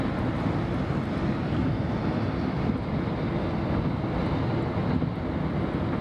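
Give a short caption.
Steady road noise inside a car's cabin at highway speed: an even, low rumble of tyres and wind.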